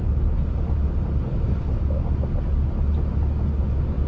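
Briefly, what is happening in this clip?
Heavy goods truck's engine and running gear heard from inside the cab as the truck rolls at low speed: a steady low drone.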